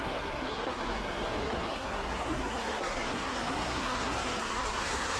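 Shallow creek running over a rocky riffle: a steady, even rush of water over and between stones.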